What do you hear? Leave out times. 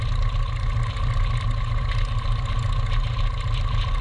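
Light aircraft's piston engine and propeller idling steadily on the ground, a loud, even low drone.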